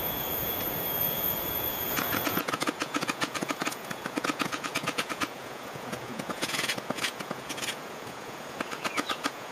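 Hand tools knocking on bamboo poles: a fast run of sharp knocks for about three seconds, then a few scattered taps.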